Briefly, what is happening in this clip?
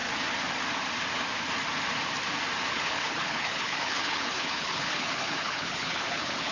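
Rotary snow blower on a snow-clearing vehicle throwing snow, its heavy diesel engine and the blower running steadily as one loud, even rush of noise, with the engine of a truck waiting alongside.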